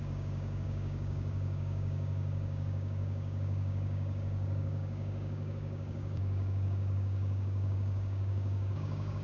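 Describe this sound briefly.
Boat engine running at a steady, deep drone, with water and wind rushing past the hull.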